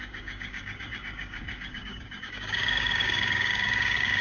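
EBM-papst Q-series shaded-pole fan motor running on worn sleeve bearings, with a low mains hum and a fast rhythmic scraping pulse. About two-thirds of the way in, a louder, steady high-pitched whine sets in. The noise is the sign of worn, dry sleeve bushings with play in the shaft.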